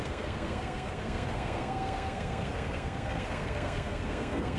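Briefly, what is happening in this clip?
Running sound inside a Seibu 40000 series electric train.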